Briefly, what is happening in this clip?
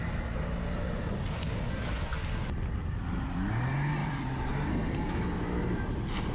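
Wind buffeting an action camera's microphone over open water, with a few short calls and whoops from people at the rope swing.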